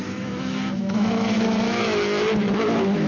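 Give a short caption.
Autocross cars racing on a dirt track, their engines repeatedly revving up and dropping back as they accelerate and brake around the circuit.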